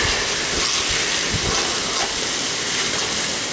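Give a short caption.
Water jet from a garden hose nozzle spraying steadily onto the truck and the brick paving.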